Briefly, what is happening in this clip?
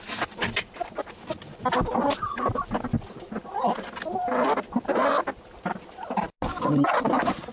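A flock of hens clucking continuously as they crowd to feed, with scattered sharp taps among the calls, which fit beaks pecking at a feed bucket.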